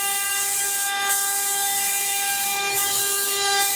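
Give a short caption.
CNC router spindle whining steadily at a high pitch while its bit cuts a curved groove into a wooden board.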